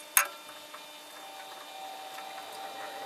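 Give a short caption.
A rag wiping paste wax over a jointer's metal tables, a faint rubbing, with a few sharp clicks and taps.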